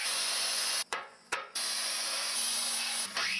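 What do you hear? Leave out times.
Sandblaster blasting a cast iron stove casting.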